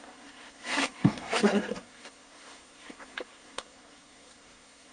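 Brief rustling and scraping with a dull knock, then a few small clicks, over a faint steady hiss.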